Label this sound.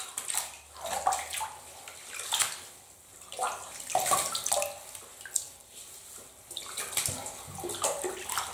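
bathwater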